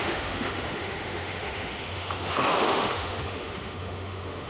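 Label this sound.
waves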